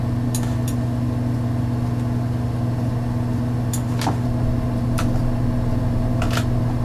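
Steady low hum from a computer setup, with about eight short sharp clicks scattered through it, typical of a computer mouse being clicked while a mesh is dragged into position.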